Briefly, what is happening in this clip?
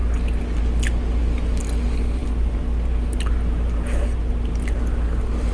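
Close-miked chewing of mouthfuls of loaded baked potato and sausage, with a few short clicks of a metal fork against the food and wooden board. A room fan hums steadily underneath.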